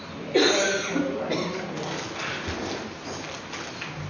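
A sudden loud vocal sound from a person about half a second in, easing off over the following second, with fainter scattered sounds after.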